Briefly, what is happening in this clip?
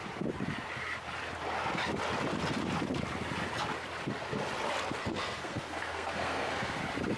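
Wind on the microphone and water against a fishing boat at sea, over a steady low hum from the boat, with many short irregular knocks and clicks.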